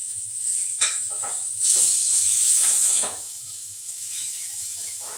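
Steak sizzling in a frying pan: a steady high hiss that swells louder for about a second and a half partway through, then eases off. A few faint taps sound over it.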